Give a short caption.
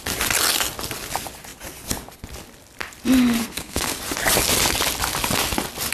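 A padded mailer envelope being torn open and handled, its paper crinkling and rustling in fits and starts.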